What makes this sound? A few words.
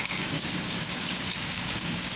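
rain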